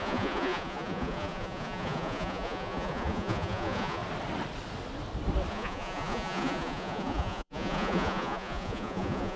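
Wind buffeting the microphone over the wash of sea water, a rough steady noise that cuts out completely for a moment about seven seconds in.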